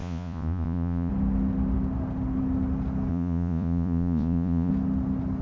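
A car driving, its engine and road noise a steady low drone with a low rumble beneath.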